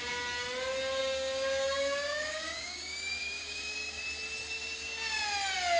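Sawmill machine's motor running with a high whine. Its pitch rises slowly, holds, then dips near the end.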